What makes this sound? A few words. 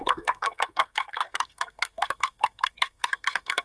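rooster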